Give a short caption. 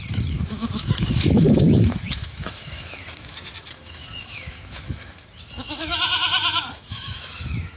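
Goat kids bleating.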